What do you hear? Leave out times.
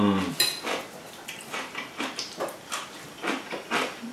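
Someone eating crunchy sauerkraut and red onion: irregular crunching and chewing clicks.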